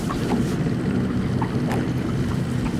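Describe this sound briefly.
Small Yamaha outboard motor idling steadily, a low even hum, with wind on the microphone.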